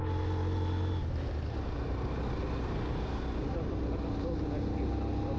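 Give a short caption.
Motorcycle engine running steadily at cruising speed, about 32 km/h, heard from the rider's position, with heavy low wind rumble on the camera microphone. The sound is loud and unbroken.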